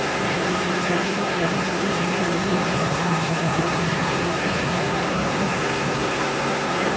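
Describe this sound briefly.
Polaris two-stroke snowmobile engine running at a steady cruise with track and wind noise, its pitch shifting slightly a few times with the throttle.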